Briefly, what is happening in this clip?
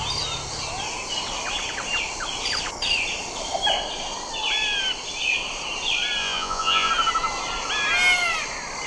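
A dense chorus of many birds chirping and whistling, with short rising and falling calls overlapping throughout.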